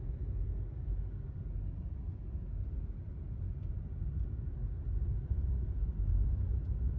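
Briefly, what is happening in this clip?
Car driving slowly along a gravel track, heard from inside the cabin.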